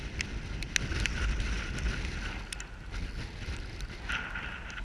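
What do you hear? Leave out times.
Spinning reel whirring with scattered clicks while a hooked pike is played on a bent rod.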